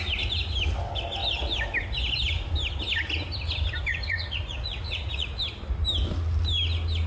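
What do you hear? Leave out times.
A brood of young chicks and ducklings peeping.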